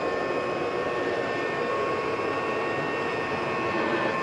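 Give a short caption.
1950s Kirby upright vacuum cleaner switched on.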